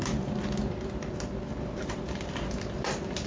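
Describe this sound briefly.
Scissors snipping into a brown-paper package: faint, irregular clicks and paper crackle.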